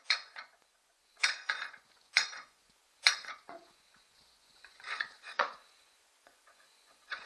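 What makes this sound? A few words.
steel rod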